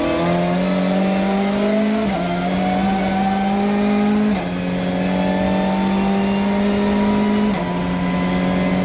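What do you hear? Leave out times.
Hyundai i30 N TCR's turbocharged four-cylinder engine at racing speed, heard from inside the cockpit: it climbs in pitch through the gears with several quick upshifts.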